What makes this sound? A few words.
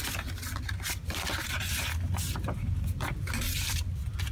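paper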